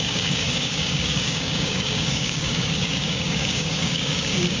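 Battered small yellow croakers deep-frying in hot oil, a loud steady sizzle of vigorously bubbling oil.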